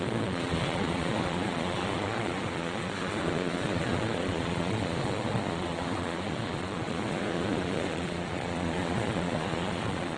Storm. The howling wind.
Штормит, вой ветра.